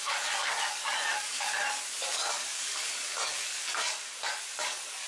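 Minced pork sizzling in oil in a wok while a metal ladle stirs and scrapes through it, with short scrapes and clinks of the ladle against the pan every second or so. The pork is being stir-fried over low heat until it changes colour.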